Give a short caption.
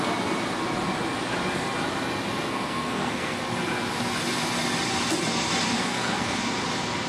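Lodge & Shipley hollow-spindle engine lathe running, its headstock gearing and spindle giving a steady mechanical drone with a few faint steady tones.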